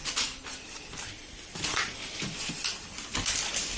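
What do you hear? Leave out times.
Hands wiping a small plastic washing-machine part with a wet wipe: soft irregular rustling of the wipe with light clicks and taps of plastic being handled.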